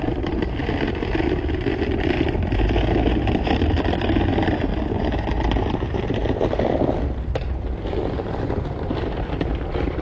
Cl., Bogotá, Colombia - Los Monjes Park
In this ambience you can hear a neighborhood park in an afternoon in Bogotá, there are a lot of birds chirping, you can hear a someone walking with a wheeled suitcase through asphalt, people talking, dogs barking, and since it is near an avenue you can hear car engines and car horns.
Región Andina, Colombia, 27 May 2021, 17:30